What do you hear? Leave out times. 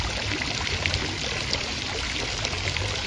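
Steady rush of running water, unbroken throughout.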